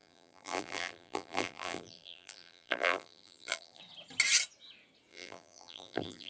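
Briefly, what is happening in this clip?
Kitchen knife slicing through raw pike fillet and scraping on a plastic cutting board, in a series of irregular short strokes.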